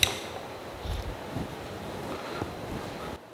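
Hand tools and small metal parts handled on a workbench. A sharp click comes just after the start, then a few faint knocks over a steady room hum, which drops off abruptly a little before the end.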